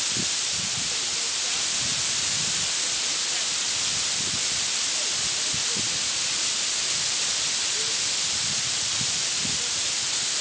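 Mumlava waterfall pouring into its plunge pool: a steady, constant rush of falling water.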